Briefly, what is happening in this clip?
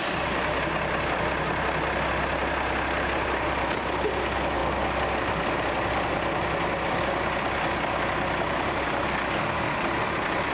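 First-generation Dodge Ram's 12-valve Cummins inline-six turbo diesel, freshly fitted with a compound turbo kit, running at a steady idle through its stack exhaust.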